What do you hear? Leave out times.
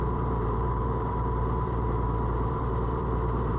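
Allis-Chalmers 200 tractor engine running steadily at idle with a steady high whine over it, while the hydraulics are cycled to check newly installed hoses for leaks.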